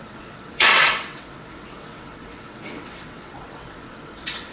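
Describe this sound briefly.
Sharp knocks and clinks of a lighter, glass bottle and snifter glass being handled and set down on a wooden table.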